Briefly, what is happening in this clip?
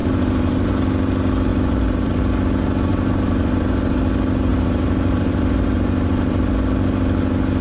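Enstrom helicopter in steady cruise flight, its engine and rotor heard from the cockpit as an even, unchanging drone with several steady tones.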